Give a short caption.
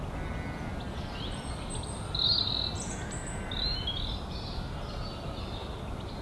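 Wild birds chirping and calling over a steady outdoor background hiss.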